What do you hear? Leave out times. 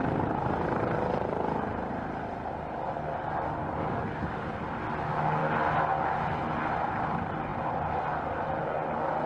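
Bell 429 twin-turbine helicopter running on the ground with its rotors turning.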